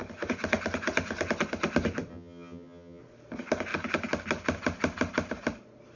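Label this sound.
clicking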